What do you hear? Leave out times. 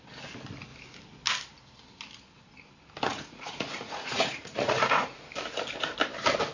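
A person chewing food.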